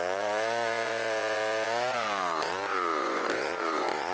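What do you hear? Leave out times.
1964 Homelite Super XL 58cc two-stroke chainsaw with a straight-stack exhaust, bucking a log. The engine pitch sags several times as the chain bites into the wood and climbs back each time, and between cuts it holds steady at high revs.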